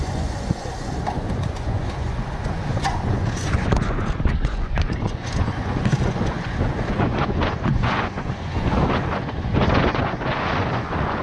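Wind rushing over the microphone of a camera riding on a moving road bike: a loud, steady low rumble with gusts that come and go.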